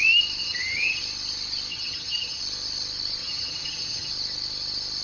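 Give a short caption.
Steady high-pitched insect chorus from the forest.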